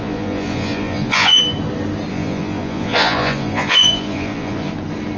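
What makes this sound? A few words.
chess pieces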